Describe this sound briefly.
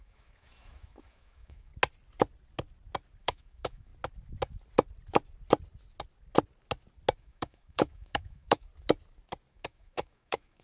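A large knife chopping into a stick of wood braced on a log.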